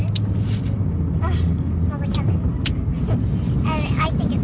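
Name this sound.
car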